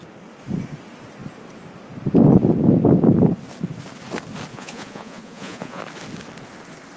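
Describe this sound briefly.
Footsteps crunching in fresh snow, with rustling from a handheld phone microphone.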